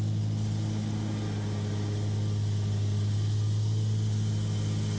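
Zero-turn lawn mower's engine running steadily while mowing, a constant low drone that does not rise or fall.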